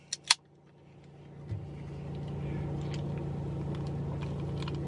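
Two sharp clicks, then the low steady hum of a car's engine and road noise heard from inside the cabin, building over the first couple of seconds and then holding level.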